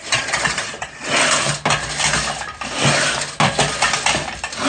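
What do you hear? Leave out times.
Barbell weight plates clinking and rattling on the bar as it is lifted and lowered in repeated reps.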